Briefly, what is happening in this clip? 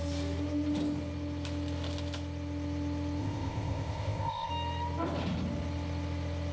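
2008 Freightliner M2 106 rear-load garbage truck running a packer cycle: the diesel engine drones steadily under hydraulic load as the packer blade sweeps the hopper and compacts the bags.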